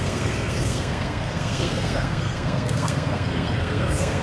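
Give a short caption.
Outdoor tree-canopy ambience.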